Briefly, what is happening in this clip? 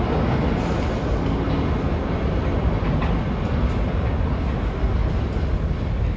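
Downtown local subway train pulling out of the station and running away down the tunnel, its rumble slowly fading.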